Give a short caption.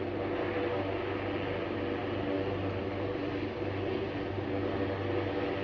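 Helicopter passing overhead: a steady engine and rotor drone.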